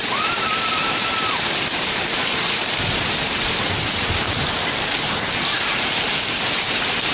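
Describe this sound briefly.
Heavy rain falling steadily on lawn and pavement, an even hiss, with a few short, high calls from children playing in it.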